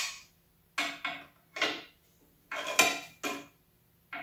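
Hand tools and metal parts clinking and knocking against each other, about eight separate short clinks spaced a few tenths of a second to a second apart, each ringing briefly.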